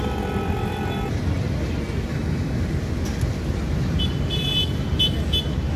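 Traffic noise from idling vehicles waiting at a closed railway level crossing, with vehicle horns honking: one horn held for about a second and a half at the start, then a few short, high beeps of a horn about four and a half seconds in.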